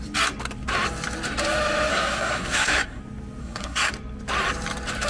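Railway ticket vending machine taking in banknotes: its bill acceptor whirs in several short runs broken by sharp clacks.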